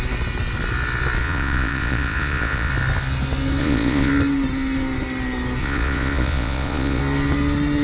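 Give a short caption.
Honda CRF250 Rally's single-cylinder engine running under way through curves, its note falling and rising with the throttle.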